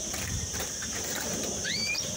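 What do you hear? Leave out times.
Caged finches chirping faintly.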